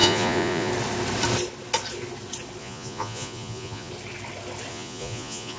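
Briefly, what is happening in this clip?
Vegetables and fish pieces sizzling in a nonstick wok while a spatula stirs and scrapes them.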